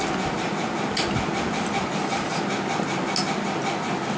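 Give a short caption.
Eating by hand from steel plates: fingers working rice on the metal plates and mouth sounds, giving a few sharp clicks and soft low knocks over a steady background hiss.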